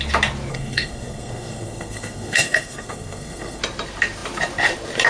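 Light metallic clicks and clinks, irregularly spaced, from Triumph Bonneville five-speed gearbox parts being handled and fitted by hand. The sharpest are a pair of clicks about two and a half seconds in.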